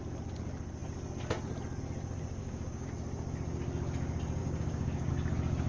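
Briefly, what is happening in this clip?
An engine running at a steady idle: an even low hum with a constant thin high whine above it, and a few sharp ticks scattered through.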